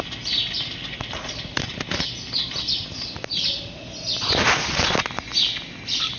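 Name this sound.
propane valve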